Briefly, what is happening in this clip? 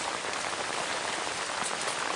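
Steady rain falling, with many small, separate drop impacts heard through it.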